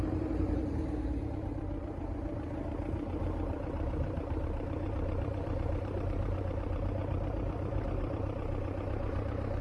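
Boat engine running steadily, a low, even drone.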